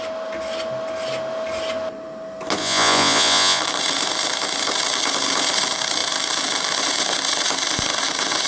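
A hand wire brush scrubbing an aluminium fillet joint in quick strokes, then, nearly three seconds in, an R-Tech spool-on MIG gun strikes an arc and welds the aluminium with a steady, loud crackling hiss.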